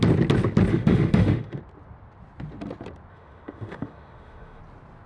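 A potato being forced through a handheld plastic fry cutter: a dense burst of crunching and clacking for about the first second and a half. Then scattered light knocks as the cut pieces and the cutter are handled on a plastic table.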